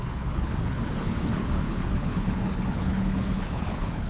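Tow truck's engine running as it pulls up at the kerb, over steady street traffic noise.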